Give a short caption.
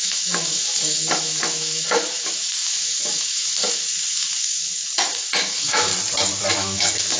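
Garlic sizzling in hot melted margarine in a wok, with a steady hiss. A spatula stirs it, scraping and clicking sharply against the pan many times.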